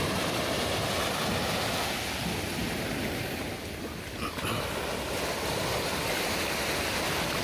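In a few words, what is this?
ocean waves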